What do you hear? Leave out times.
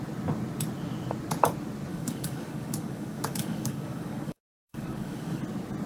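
Scattered sharp clicks of a computer mouse, a few louder than the rest, over a low steady hum.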